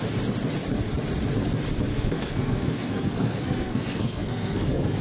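Steady, loud rushing noise with no clear rhythm or tune, like wind buffeting the microphone of an outdoor recording.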